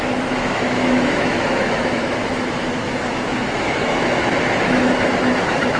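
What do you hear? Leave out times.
Electric-hauled freight train of hopper wagons passing on main-line track.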